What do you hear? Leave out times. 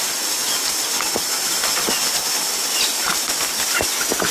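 Insects buzzing steadily at a high pitch, with scattered soft clicks and a few short, high, falling chirps.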